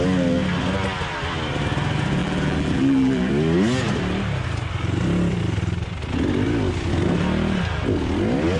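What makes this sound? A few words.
motorcycle engine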